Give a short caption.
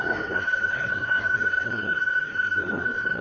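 E-bike brakes squealing under light braking: one steady high-pitched squeal. The brakes are built for hard use and squeak when used only lightly. Beneath it runs the rumble of tyres and wind from riding through snow.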